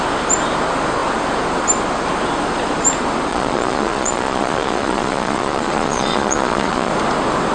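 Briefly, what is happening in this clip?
Outdoor nature ambience.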